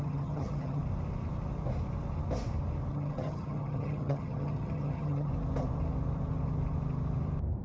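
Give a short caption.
Ford Mustang GT's 5.0 V8 heard from inside the cabin, revving up under throttle several times. On lift-off the exhaust crackles and pops, the sound of a burble (pops-and-bangs) tune that engages between about 3,000 and 5,000 rpm.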